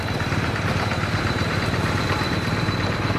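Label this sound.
excavator engine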